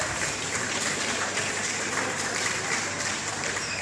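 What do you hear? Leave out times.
Spectators clapping in an echoing sports hall, a steady patter of many hands after a point ends.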